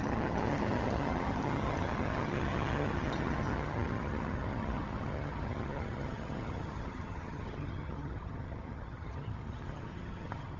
Extract 6: Traffic lights and the walk into Pankow Bürgerpark. The 5 Pankow Soundwalks project took place during spring 2019 and April 27 2020 was the first anniversary. In celebration I walked the same route starting at Pankow S&U Bahnhof at the same time. The coronavirus lockdown has made significant changes to the soundscape. Almost no planes are flying (this route is directly under the flight path into Tegel Airport), the traffic is reduced, although not by so much, and the children's playgrounds are closed. All important sounds in this area. The walk was recorded and there are six extracts on the aporee soundmap.